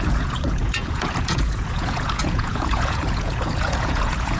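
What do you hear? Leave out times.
Water lapping and trickling against a kayak's hull over a steady low rumble, with a few small, sharp clicks and knocks from gear on the boat.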